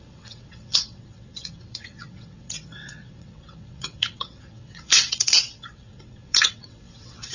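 Crab leg shells being cracked and picked apart by hand, giving a scatter of short, sharp snaps and clicks, with chewing between them; the loudest two snaps come a little past the middle.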